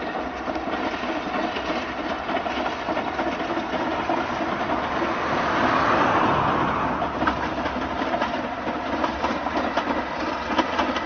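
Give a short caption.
Steam locomotive and its train running, a steady rumble with clatter.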